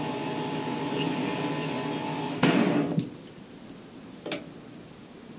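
WEISAN WM210 benchtop metal lathe running with a steady hum and a high whine, then switched off with a click about two and a half seconds in as the spindle stops. A single faint click follows a couple of seconds later.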